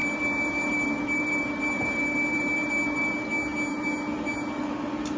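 Induction cooktop running under a loaded autoclave: an even fan hiss and a steady low hum, with a thin, high steady tone that stops about four seconds in while the timer button is held.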